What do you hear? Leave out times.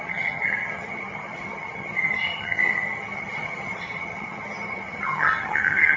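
Straw-headed bulbul (cucak rowo) singing.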